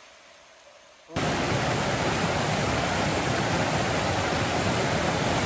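Mountain river rushing: a steady, even noise of fast-flowing water that cuts in abruptly about one and a half seconds in, after a quieter start.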